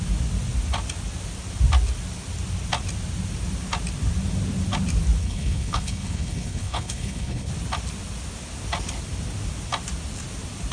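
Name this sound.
ticking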